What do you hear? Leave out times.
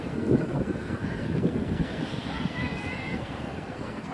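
Wind rumbling and buffeting on the microphone in an open stadium, with faint crowd voices in the background.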